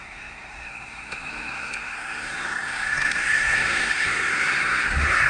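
Electric motor and propeller of a small 3D-printed Bf109 RC plane whining through the landing, growing louder from about one and a half seconds in with the pitch sagging slightly. The ESC has no brake, so the prop keeps spinning on touchdown, which the pilot takes to have broken it. A low thump comes near the end.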